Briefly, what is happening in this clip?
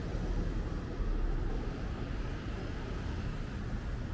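City street traffic at night.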